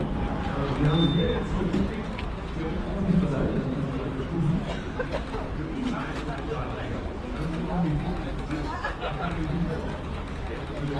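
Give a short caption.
Indistinct voices of several people talking, a loose murmur of conversation with no clear words.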